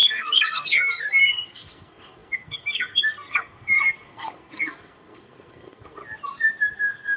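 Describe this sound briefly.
Forest birds singing.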